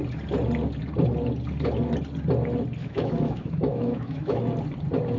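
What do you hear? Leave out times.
Top-load washing machines agitating a load of towels in water. First a Brastemp Vantage basket turns with a steady motor hum and sloshing.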